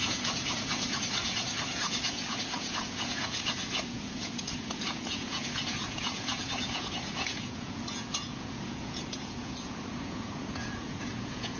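A metal spatula stirring and scraping chopped vegetables around a metal kadai, making repeated scrapes and clicks against the pan over a steady low hum. The scrapes come thickly at first and grow sparser in the second half.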